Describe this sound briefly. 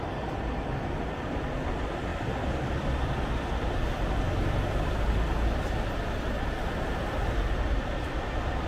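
Street traffic and bus engines running.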